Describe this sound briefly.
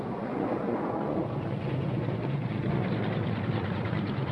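Propeller aircraft engines droning steadily.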